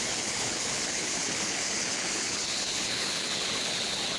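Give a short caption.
Water running and splashing steadily over the rocks of a man-made stone waterfall and stream into a pool.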